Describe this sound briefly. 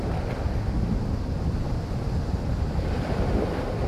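Sea surf washing on a beach, with wind rumbling on the microphone.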